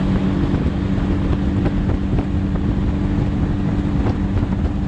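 Tiller-steered outboard motor on a small jon boat running steadily at speed, a constant engine hum under the rush of wind on the microphone.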